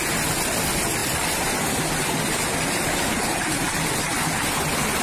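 Steady rush of running river water spilling over a low stepped weir into a stone-walled pool.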